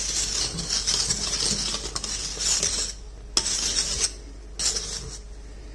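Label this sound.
whisk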